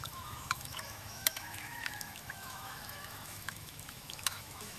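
A ladle clinking against a glass bowl a few times as wonton dumplings and broth are spooned in, with broth dripping and splashing lightly. Faint bird calls in the background.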